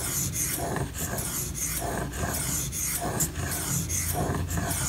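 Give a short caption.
Carbon-steel pocket-knife blade being stroked back and forth on a Shapton Glass 1000-grit water stone: a soft, rhythmic scraping that repeats steadily, stroke after stroke. The strokes are raising a burr along the edge.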